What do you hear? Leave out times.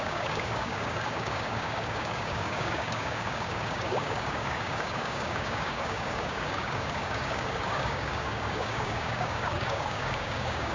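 Water of a shallow river riffle running over rocks: a steady, even rushing sound with no breaks.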